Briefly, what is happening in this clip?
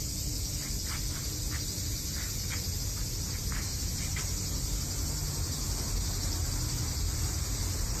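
Steady high-pitched chirring of insects over a low rumble.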